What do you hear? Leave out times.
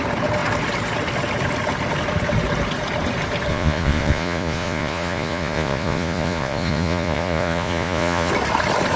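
Water trickling steadily through a small stone-lined channel, with a steady tone running underneath.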